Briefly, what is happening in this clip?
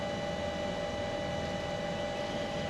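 Airbus H145 helicopter's twin turbine engines and main rotor running steadily on the ground, heard inside the cockpit: a steady whine of several tones over a constant rushing noise.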